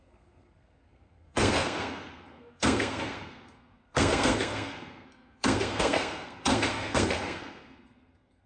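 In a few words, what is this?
pistol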